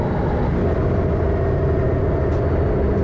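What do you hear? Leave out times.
MAN LE280B 4x4 truck's diesel engine running steadily under way, its note shifting a couple of times, with a few sharp knocks or rattles.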